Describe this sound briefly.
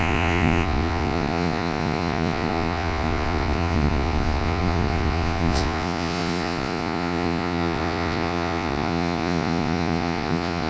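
Tour boat's engine running under way, with water rushing past the hull and wind buffeting the microphone in gusts.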